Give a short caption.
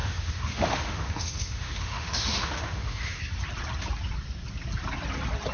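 Water trickling and lapping around a small wooden boat as it is paddled slowly along a canal, with scattered small splashes.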